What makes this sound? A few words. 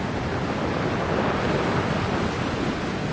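ocean waves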